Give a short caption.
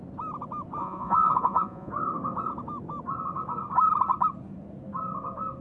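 Zebra dove (perkutut) cooing.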